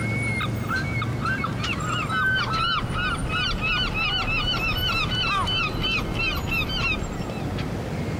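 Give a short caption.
Birds calling.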